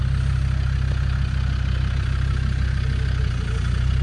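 Land Rover Discovery 2's Td5 five-cylinder turbodiesel engine running steadily as the truck crawls over rutted off-road ground.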